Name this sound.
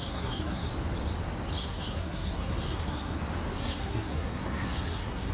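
turkey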